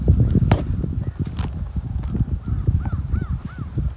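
Hoofbeats of a pony being ridden, a dense run of low thumps with a few sharp clicks. Near the end a bird calls three short rising-and-falling notes.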